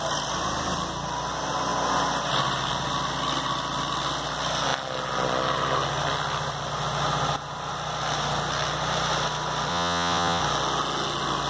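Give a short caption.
Stump grinder's gasoline engine running steadily at high speed while its cutter wheel grinds out a large cottonwood root, with a few brief dips in level.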